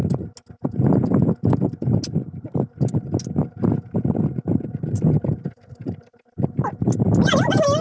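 Close-up chewing and crunching of unripe green mango slices, with irregular crisp crunches and mouth clicks. There is a short lull about five and a half seconds in.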